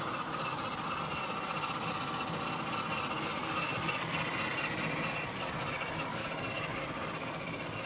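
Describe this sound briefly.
Electric motor and gear train of a Gmade GS02F Buffalo radio-controlled scale crawler whining steadily as it drives over a pine-needle-covered slope, with a constant hiss under the whine.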